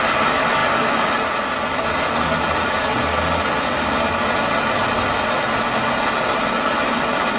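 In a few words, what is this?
gas torch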